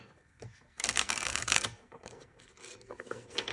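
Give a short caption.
Gentle Creatures oracle cards being shuffled and handled by hand: papery card rustles and slaps.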